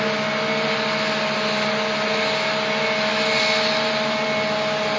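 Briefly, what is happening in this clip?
New Holland FR9060 self-propelled forage harvester with a Kemper 460 maize header, running under load while chopping corn: a steady drone of engine, cutterhead and blower. A truck's engine runs alongside as it takes the chopped crop.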